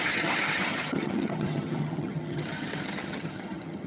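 Aerial fireworks: crackling from a bursting shell, then two sharp bangs about a second in, the second the loudest. Fainter crackling follows, with a single pop near the end.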